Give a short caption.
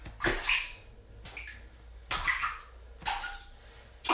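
A bare foot splashing and stirring shallow river water over pebbles.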